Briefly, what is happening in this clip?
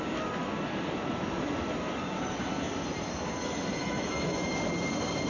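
Keikyu 1000-series electric commuter train pulling into a station platform. Its running noise grows louder as it comes in, with faint steady high tones over it.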